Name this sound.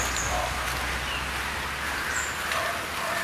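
van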